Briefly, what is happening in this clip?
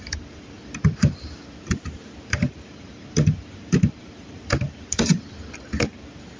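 Laptop keyboard being typed on slowly: faint single key clicks at an uneven pace.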